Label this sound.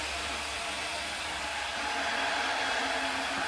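factory machinery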